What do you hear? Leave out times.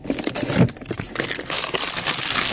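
Plastic bags and food packaging crinkling and rustling, with small knocks, as hands rummage through a fridge full of groceries.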